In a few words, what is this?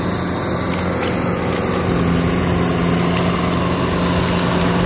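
engine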